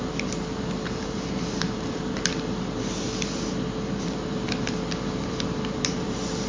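Handwriting with a pen: sparse faint taps and scratches over a steady hum with a constant tone.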